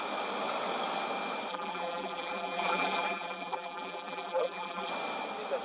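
Shortwave receiver tuned to a weak AM station at 11770 kHz: a steady hiss of static with faint steady whistle tones laid over it. Traces of the broadcast voice surface faintly near the end.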